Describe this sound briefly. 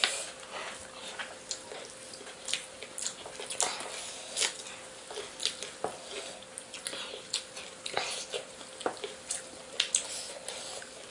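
Eating by hand from steel plates: fingers scooping and mixing biryani rice on the metal, with irregular light clinks and taps against the plates and bowls, and chewing. A faint steady hum sits underneath.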